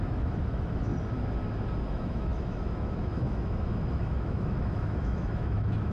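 Boeing 777-200 airliner's jet engines at climb power just after takeoff: a steady low rumble that grows a little louder near the end.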